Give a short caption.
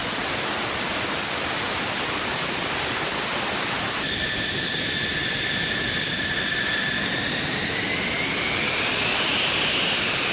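F-16 Fighting Falcon's jet engine running on the ground: a loud, steady rush with a high whine.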